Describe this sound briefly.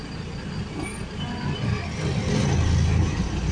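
Passenger bus engine running and road rumble heard from inside the cabin.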